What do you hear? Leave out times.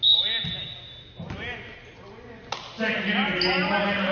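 Gym ambience at a basketball game.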